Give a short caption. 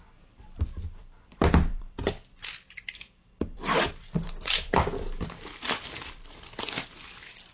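Plastic shrink wrap being torn and crinkled off a cardboard box of trading cards, in irregular bursts, with knocks and scrapes as the box is handled and opened.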